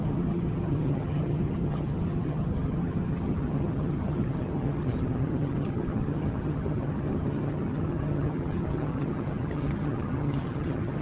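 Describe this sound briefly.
Steady in-flight cabin noise of an Airbus A380 at cruise: a loud low drone of airflow and engines.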